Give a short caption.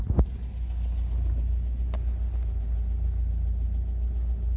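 1971 MGB GT's four-cylinder engine idling while warming up after a cold start, heard from inside the cabin.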